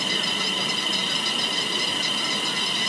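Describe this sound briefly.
Cicadas singing together in a steady high-pitched buzz.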